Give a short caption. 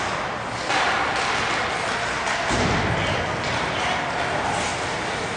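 Live ice hockey play: skate blades scraping the ice and sticks hitting the puck and ice.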